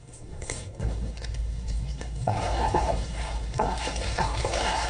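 Eggs frying and sizzling in a nonstick pan while a silicone spatula stirs and scrapes them into pieces, with repeated scraping strokes from about halfway. A steady low hum sits underneath from about a second in.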